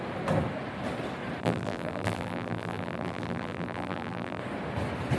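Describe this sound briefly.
Boxing sparring: gloved punches and footwork on the ring canvas, heard as about five sharp, irregularly spaced thuds over a steady background noise.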